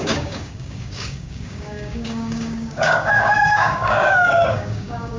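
A rooster crows once, one long call of about two and a half seconds starting about halfway through.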